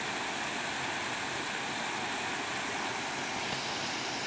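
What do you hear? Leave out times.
River water rushing steadily over shallow rock ledges into a pool, an even, unbroken hiss.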